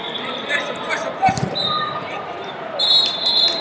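Referee whistles blowing several times in a large echoing hall over a murmur of voices: one fades out about a second in, a short one comes about two seconds in, and a longer, louder one starts about three seconds in. A single low thump comes about one and a half seconds in.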